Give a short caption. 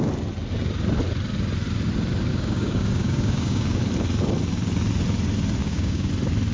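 Quad (ATV) engine running at a steady idle close by, with a low, even hum throughout.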